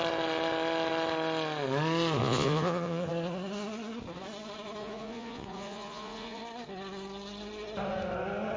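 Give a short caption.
Citroën DS3 WRC rally car's 1.6-litre turbocharged four-cylinder engine running hard at high revs on a gravel stage.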